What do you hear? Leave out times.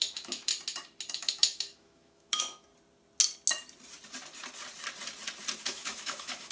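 Metal balloon whisk beating eggs, sugar and vanilla in a glass mixing bowl: rapid clicking and rattling of wire against glass.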